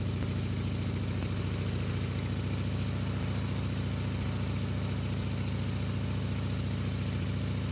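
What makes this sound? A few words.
radial engine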